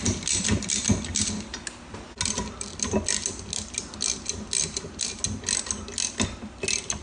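Hand ratchet wrench clicking as it runs bolts down on a cast-iron intake and exhaust manifold assembly, in runs of rapid clicks with brief pauses between strokes. The bolts are only being run down until they touch, not torqued.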